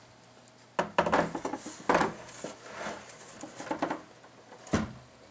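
Server motherboard being set down and handled on a wooden table: a string of knocks and clatters, starting about a second in, with the sharpest about two seconds in and again about five seconds in.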